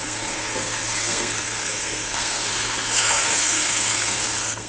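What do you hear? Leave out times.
Raw banana pieces in masala sizzling as they fry in a metal kadai, with a metal spatula scraping and stirring them.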